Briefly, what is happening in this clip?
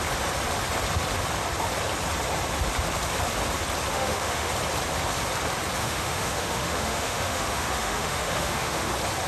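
Steady rushing splash of an artificial waterfall pouring into a seal pool, with a few brief knocks.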